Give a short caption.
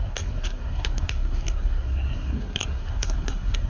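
Kitten chewing dry kibble: sharp, irregular crunches, about fifteen in all, with a steady low hum underneath.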